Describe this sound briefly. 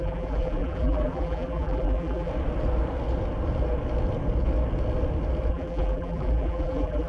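Steady wind rush and road rumble of a road bike riding at speed, picked up by the bike's seatpost-mounted Fly6 rear camera, with a constant deep rumble and a steady hum.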